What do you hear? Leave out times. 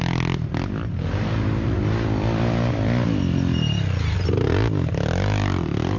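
Youth ATV (quad) engines revving up and down as racers ride along a dirt trail, their pitch rising and falling again and again as they pass close by.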